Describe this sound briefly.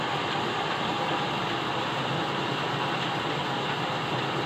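Large engine-driven band sawmill running steadily, its blade sawing lengthwise through a log on the carriage, together with the hum of the old stationary engine that drives it.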